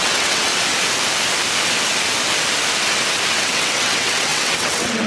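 Turbocharged 2.2-litre four-cylinder engine of a Mitsubishi Lancer Evolution IX at full throttle on a chassis dyno: a loud, steady rush with no clear engine note. Near the end the note comes back and falls as the revs drop off after the pull.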